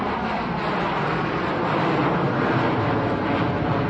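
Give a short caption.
Boeing 737-200 climbing out at takeoff power overhead, its Pratt & Whitney JT8D low-bypass turbofans giving a loud jet roar.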